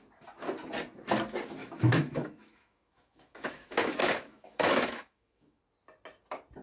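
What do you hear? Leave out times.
A wooden prop stick knocking and scraping against a motorcycle's fuel tank and frame as the tank is lifted and propped open: a string of irregular knocks and rattles.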